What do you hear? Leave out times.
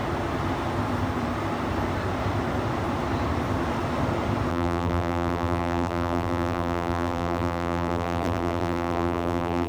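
Montreal Metro MPM-10 (Azur) rubber-tyred train running through a tunnel, heard from inside the car: a steady, loud rumble with a low, even humming tone.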